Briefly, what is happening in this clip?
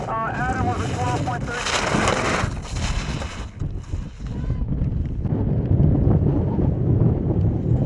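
Wind buffeting the microphone, with the hiss and scrape of ski edges carving on firm snow as slalom racers pass close by. Three louder hissing passes stand out.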